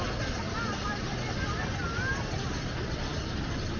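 Phoenix wooden roller coaster train rumbling steadily along its track, under people talking.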